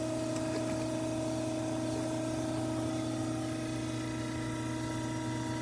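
Steady hum of an electric oil-transfer pump, with waste vegetable oil pouring from a hose into a truck's fuel tank filler.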